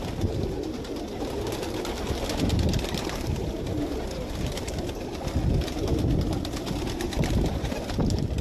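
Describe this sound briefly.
A large flock of domestic pigeons cooing together in a dense, continuous chorus.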